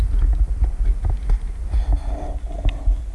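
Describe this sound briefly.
Water sloshing and gurgling around an action camera held at the waterline and dipped under, with a heavy low rumble and irregular splashy knocks as the water washes over the housing.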